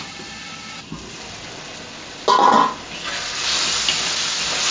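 Pork and pickled mustard greens sizzling in a wok as a spatula stirs them. There is a brief loud scrape about halfway through, and the sizzling grows louder over the last second and a half.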